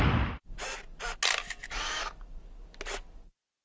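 Camera shutters clicking several times, the loudest about one and a half seconds in, over faint background noise. Crowd chatter at the start breaks off abruptly, and the sound cuts to silence about three and a half seconds in.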